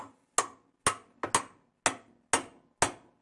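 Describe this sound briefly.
Hammer tapping a spanner wrench to tighten the left-hand-threaded holding nut on a GE washer's spin drum.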